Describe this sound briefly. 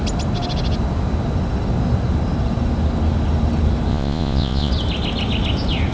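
Small songbird calling.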